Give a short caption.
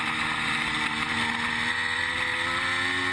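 Triumph Street Triple's 675 cc three-cylinder engine at racing speed under an onboard camera, its pitch climbing and dropping sharply at each gear change.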